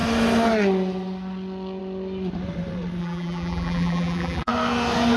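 Rally car engines at speed on a tarmac special stage, two cars one after the other. Each engine note drops in pitch as the car goes by, the first just under a second in and the second near the end, after a short break about four and a half seconds in.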